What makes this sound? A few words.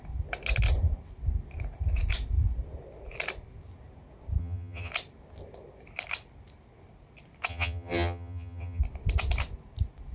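magazine loading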